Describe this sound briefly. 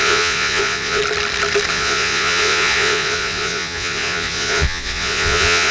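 Fire hose nozzle spraying a high-pressure water stream: a loud, steady rushing hiss with a steady hum underneath, and a few brief low knocks from handling.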